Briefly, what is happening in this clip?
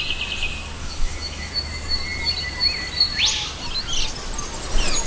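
Birds calling outdoors: thin held whistled notes and short upward-sweeping calls.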